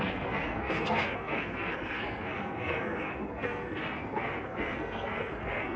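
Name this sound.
river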